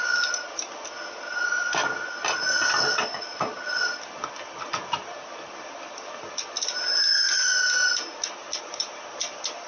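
Steel parts of a Mazda FN4AEL automatic transmission's clutch drum assembly clinking and scraping as they are handled and turned by hand, with a brief ringing scrape a little after halfway and a run of light ticks, about three a second, near the end.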